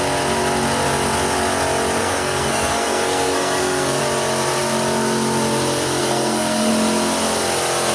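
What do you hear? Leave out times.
Full-size pickup truck engine held at high revs under heavy load while pulling a weight-transfer sled.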